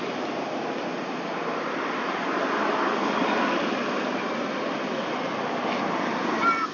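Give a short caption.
Traffic noise from passing road vehicles.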